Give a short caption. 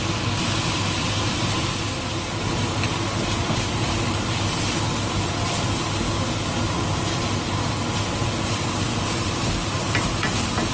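Minced meat and chopped onion sizzling steadily in a frying pan.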